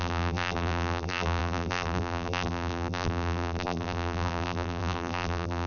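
A black big cat breathing in short, faint puffs, about one every two-thirds of a second, as it sniffs at the floor.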